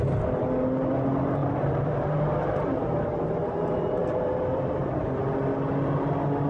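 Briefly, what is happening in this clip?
BMW M2's turbocharged 3.0-litre straight-six heard from inside the cabin while being driven hard on track: the revs climb steadily under acceleration several times and fall away sharply at gear changes and under braking.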